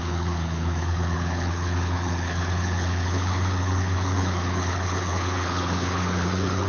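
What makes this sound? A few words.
truck engine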